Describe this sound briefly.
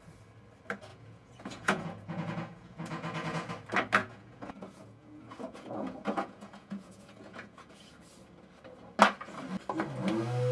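Sheets of paper and card mounts for photographic prints being slid, folded and laid out by hand, rustling and scraping against each other and the table.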